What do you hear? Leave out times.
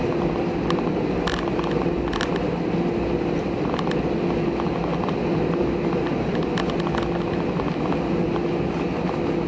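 Airbus A320 jet engines at taxi power heard from inside the cabin: a steady hum and rush.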